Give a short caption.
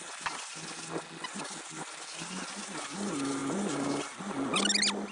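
Telescoping forklift engine running under hydraulic load, its pitch stepping up and down as the boom extends to push a stack of hay blocks into the trailer.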